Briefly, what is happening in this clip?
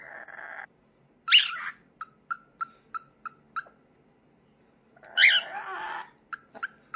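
A cockatiel and a white cockatoo calling back and forth.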